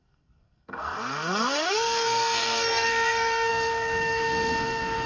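Brushless electric motor (NTM 2836 2200kV) with a 6040 APC propeller spooling up about half a second in: a whine rising quickly in pitch, then holding steady over a rush of prop and wind noise as the flying wing launches.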